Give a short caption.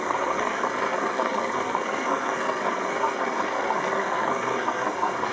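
Electric barring engine running steadily, its motor and belt drive slowly turning over an 1878 Godard & Massey compound rotative beam engine, with a continuous mechanical hum and rumble.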